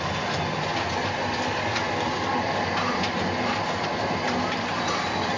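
Large rotating freezer drum of a roller ice cream machine running, a steady mechanical rumble with a few faint ticks.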